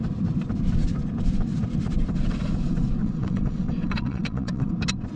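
Steady low rumble inside a small camper van, with a few sharp light clicks of camping pans being handled about three and a half to four and a half seconds in.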